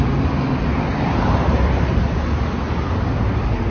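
Steady city street traffic noise: a continuous low rumble of road traffic with no distinct events.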